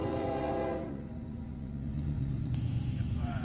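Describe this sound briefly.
Union Pacific diesel freight locomotives approaching, their engines running with a steady low rumble that grows slightly louder.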